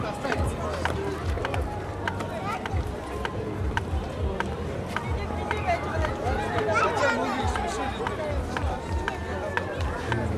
National amusement park, Ulaanbaatar, Mongolei - stairs in the amusementparc
children's day, opening of the amusement park, stairs from the cafe the entrance in the parc
Border Ulan Bator - Töv, Монгол улс, 1 June